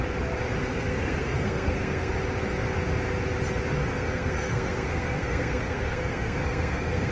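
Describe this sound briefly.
Cabin of a stationary city bus: steady low rumble and hum with two constant tones, from the idling bus and its air-conditioning, with a few faint clicks.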